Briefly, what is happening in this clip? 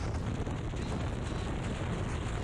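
Steady rush of wind on the microphone over a sport motorcycle riding at motorway speed on a wet road, with the tyres hissing through the water.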